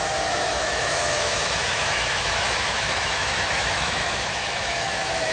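Double-deck TGV Duplex high-speed train passing close by, its carriages making a loud, steady rush of wheel and air noise with a faint whine running through it.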